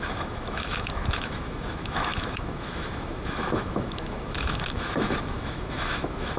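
Kayak paddle strokes in choppy water: the double-bladed paddle dipping and pulling, with irregular small splashes and drips and water slapping near the hull.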